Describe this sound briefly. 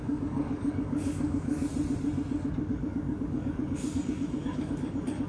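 New Orleans St. Charles line streetcar running along its tracks, heard from on board: a steady rumble with a constant low drone.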